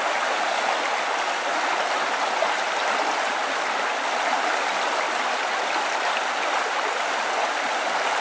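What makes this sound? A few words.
waterfall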